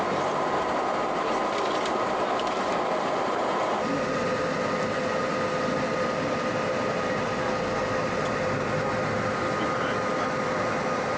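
Steady road noise of a moving vehicle, a rumble and hiss with faint steady tones, which shifts in tone about three and a half seconds in.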